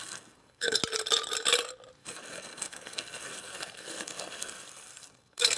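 Ice cubes being scooped up and clattering, in several loud bouts with a longer stretch of steady rattling and rustling between them, and a short sharp clatter near the end.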